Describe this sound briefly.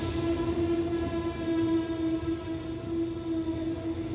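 Diesel-hauled express passenger train arriving.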